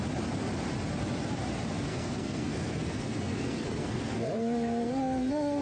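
A small rocky river rushing steadily down cascades over rock slabs. About four seconds in, a tune of long held notes starts over the water.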